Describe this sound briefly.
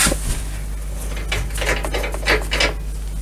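Handling noise from a handheld camera being moved about and set down: bursts of rubbing and scraping against the microphone.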